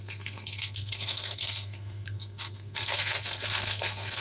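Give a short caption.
A small paper packet of baking powder being torn open and handled, in several bursts of tearing and crinkling rustle.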